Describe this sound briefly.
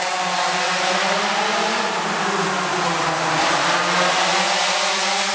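Several pocket bike (minimoto) engines racing together, their overlapping pitches rising and falling as the riders open and close the throttle.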